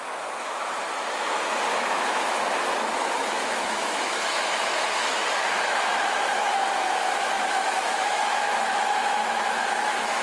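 Tokyo Metro 6000 series electric train passing close by, its running noise rising as it approaches and then holding steady as the cars go by. A steady whine joins in about halfway through.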